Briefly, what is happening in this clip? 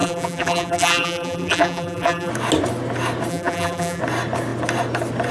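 Screwdriver and hands working the spring claw and steel tremolo springs in a Strat-style guitar's back cavity.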